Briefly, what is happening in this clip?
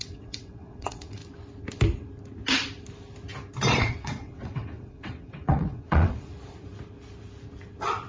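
Metal spoon clinking against a ceramic bowl and kitchen items knocked down on a countertop.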